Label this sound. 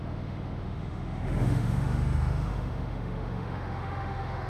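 engine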